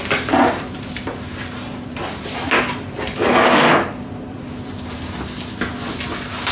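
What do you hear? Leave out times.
Cardboard box being opened by hand and a bubble-wrapped package lifted out.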